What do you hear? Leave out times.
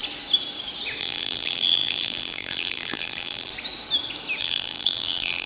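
Small songbirds singing and chirping together in woodland, many quick, high, overlapping calls throughout.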